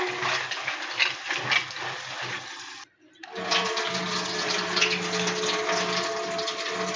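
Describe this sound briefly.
Running water gushing and splashing into a vessel, with small clatters, as soaked kidney beans are rinsed.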